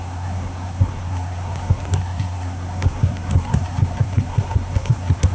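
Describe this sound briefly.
Computer keyboard being typed on.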